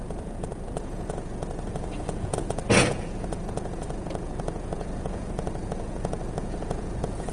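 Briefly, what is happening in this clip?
Rally car engine revving hard close by, its pitch rising and falling again and again as it slides past on snow, loudest as the snow spray hits the car.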